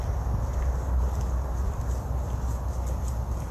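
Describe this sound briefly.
Footsteps on a paved trail coming toward the microphone over a steady low rumble.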